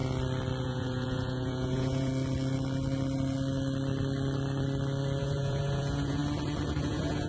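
Portable fire pump engine running at high revs under load, pumping water through the laid hoses. The engine note is steady, with a slight step up in pitch about six seconds in.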